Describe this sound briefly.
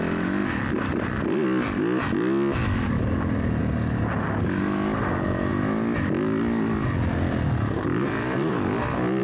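Motocross dirt bike engine revving hard and backing off over and over, its pitch climbing and dropping as the rider accelerates, shifts and rolls off the throttle.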